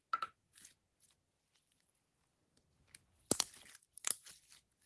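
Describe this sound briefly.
Sticky glitter slime being squeezed out of small plastic cups and handled, making irregular crackles, clicks and pops in clusters with short quiet gaps between them.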